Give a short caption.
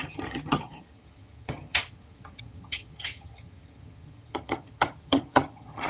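A precision Torx screwdriver backs out the small logic-board screws of a 2012 Mac mini: scattered light clicks and scratchy metal-on-metal rubbing as the bit turns and the screws come loose.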